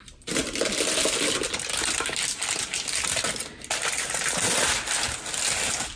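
Baking paper and plastic wrap crinkling and rustling in irregular bursts as hands pull them back from a baked cake.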